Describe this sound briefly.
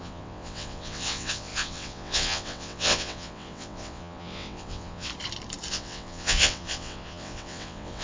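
Foil trading-card pack wrappers being torn open and crinkled in the hands, in short irregular bursts with sharp crackles.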